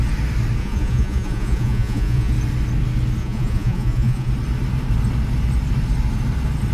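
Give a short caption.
Steady road and engine rumble inside a moving car's cabin.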